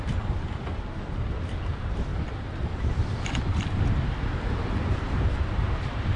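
Steady low rumble of a moving vehicle, with a few light rattles near the start and again around three and a half seconds in.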